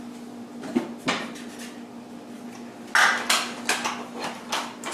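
Small plastic toys knocked and set down on a wooden table: a single click about a second in, then from about three seconds in a rapid run of sharp clacks and rattles, over a faint steady hum.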